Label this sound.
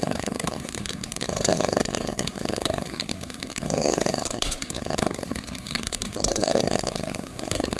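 cat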